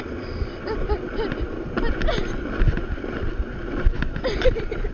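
Grass sledge rumbling and jolting over the grass at speed, with wind buffeting the body-mounted microphone. The rider's open-mouthed scream cuts off just after the start, and a few short vocal sounds come through the rattle.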